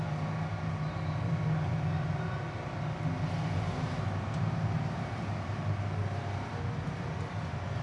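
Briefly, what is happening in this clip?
Steady low mechanical drone, like an engine running nearby.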